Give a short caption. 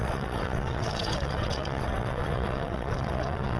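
RC scale rock crawler truck driving over rocks.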